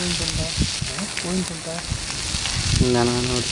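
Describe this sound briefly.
Catfish pieces sizzling steadily as they fry on an iron griddle over a wood fire, with scattered small pops.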